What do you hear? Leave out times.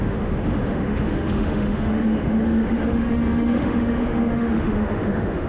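Electric mountain bike ride on a trail.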